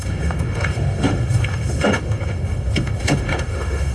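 An SUV door being opened and handled, with one sharp latch click about three seconds in over a low rumble.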